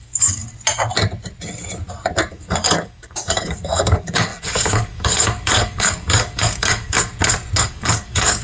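Aerosol lubricant can being shaken, its mixing ball clicking about three times a second. A few irregular clicks come first.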